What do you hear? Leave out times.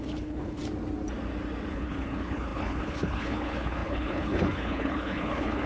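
Light knocks and taps from a cardboard tea box and a plastic honey bottle being taken out of kitchen cabinets, over a steady low hum.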